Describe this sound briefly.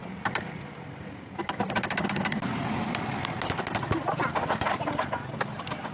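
Steel wood chisel chipping out a saw-kerfed wooden block held in a steel vise: quick runs of sharp clicks and knocks as chips split away, with short pauses between runs.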